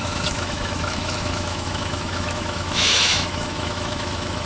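Boat's outboard motor running steadily at low trolling speed, a constant low hum. About three seconds in comes a short hissing burst of noise, like a splash or spray.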